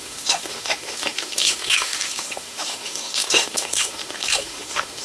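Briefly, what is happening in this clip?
Close-miked eating of sauce-covered chicken wings: biting and pulling meat off the bone and chewing, heard as many irregular wet clicks and smacks.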